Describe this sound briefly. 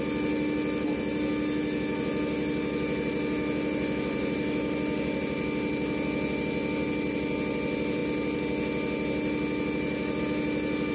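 CNC engraving machine's spindle running at high speed while a fine conical bit carves a metal die: a steady, loud mechanical whine with several fixed tones over a constant hiss.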